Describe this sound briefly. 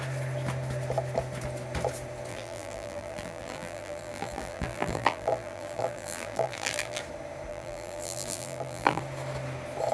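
Wooden rolling pin knocking and rolling on a floured stainless steel worktop while hands pat and press bread dough flat: scattered sharp taps and knocks, over a steady hum.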